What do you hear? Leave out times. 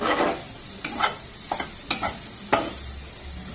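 Chopped green amaranth leaves frying in a pan while a spatula stirs and scrapes them.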